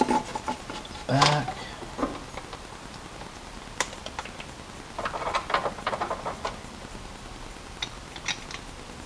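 Light clicks and taps of parts being handled by hand during a thermostat swap on a 5.7 Hemi engine, with a quick run of small clicks a little past the middle.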